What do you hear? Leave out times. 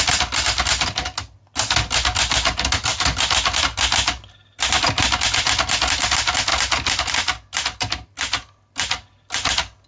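Typing on a 1937 Remington Home Portable manual typewriter: fast runs of keystrokes.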